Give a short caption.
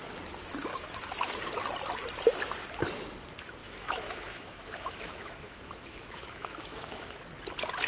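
Water splashing and trickling in irregular bursts.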